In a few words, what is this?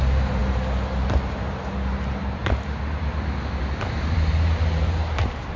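footsteps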